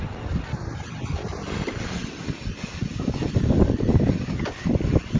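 Wind buffeting the microphone, an uneven low rumble with no steady tone.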